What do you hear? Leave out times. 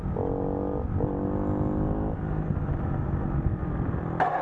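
Moped engine revving hard through a wheelie.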